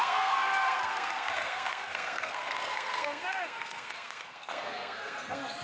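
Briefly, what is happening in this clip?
Live basketball game sound in a gym: crowd voices and shouts over the ball bouncing on the hardwood court, with a few short squeaks from shoes.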